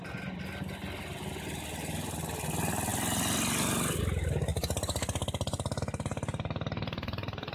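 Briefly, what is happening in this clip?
Motorcycles, among them a sidecar outfit, riding through a shallow river ford, their engines running with water splashing around the wheels.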